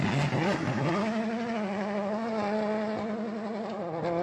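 Rally car engine held at high revs as the car powers away out of a slide. Its note settles into a steady tone about a second in and dips briefly about four seconds in.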